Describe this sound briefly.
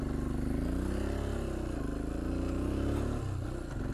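A vehicle engine running just after starting, its revs rising and falling a few times.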